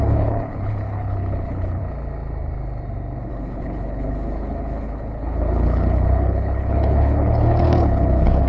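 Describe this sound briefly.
Honda NC750S motorcycle's 745 cc parallel-twin engine running quietly at low speed.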